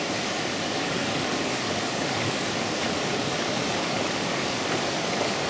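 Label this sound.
river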